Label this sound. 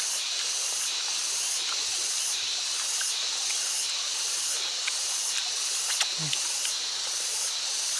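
insects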